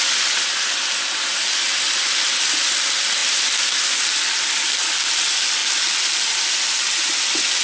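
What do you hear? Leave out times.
Strips of bacon sizzling steadily in their rendering fat on a flat stovetop griddle, early in the cooking.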